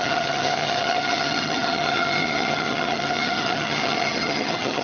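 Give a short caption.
Double-stack intermodal freight train rolling past at close range: a steady, even rumble of steel wheels on rail from the container well cars, with a steady high whining tone over it.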